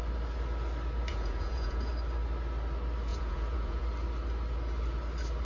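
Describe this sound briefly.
Small clear acrylic card stands and plastic-sleeved cards being handled and set on a table: faint light plastic clicks.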